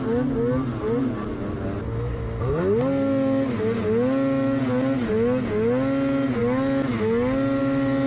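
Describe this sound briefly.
Two-stroke 850 E-TEC engine of a Lynx Boondocker snowmobile, heard from the rider's seat, revving up and easing off over and over as the throttle is worked.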